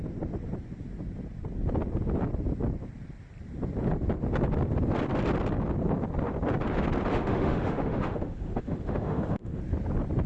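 Wind buffeting the camera's microphone in strong, uneven gusts, with a brief lull about three and a half seconds in.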